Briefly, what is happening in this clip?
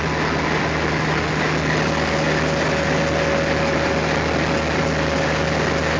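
WDM-class diesel-electric locomotive engine running steadily as the locomotive moves slowly up to the coaches for coupling.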